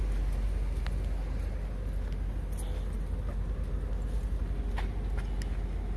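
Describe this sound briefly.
1997 GMC box truck's 5.7-litre (350) gasoline V8 running steadily at idle, with a few light clicks over it.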